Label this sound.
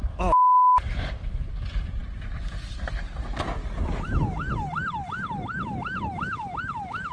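siren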